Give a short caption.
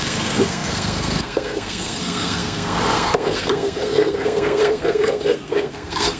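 A steel ladle stirring and scraping through thick tomato masala and freshly added yogurt in an aluminium pot, with the masala sizzling.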